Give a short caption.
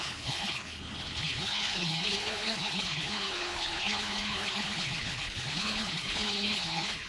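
Chainsaw revving up and down repeatedly as it cuts through trees, over a steady low engine hum.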